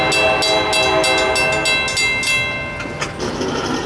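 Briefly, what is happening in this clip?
Grade-crossing bells ringing in a rapid, steady clang over the rumble of a passenger train pulling away.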